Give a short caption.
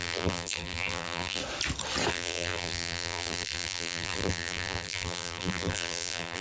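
Close eating sounds of rice and chicken curry eaten by hand: chewing and wet mouth smacks, with sharp irregular clicks scattered throughout.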